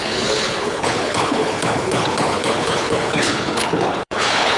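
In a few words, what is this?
metal clicks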